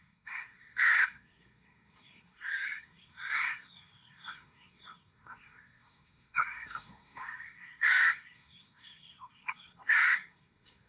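House crow cawing: a string of caws, a few loud ones among softer ones.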